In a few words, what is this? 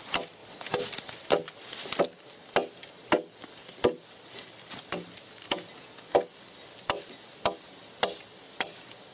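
chopping wood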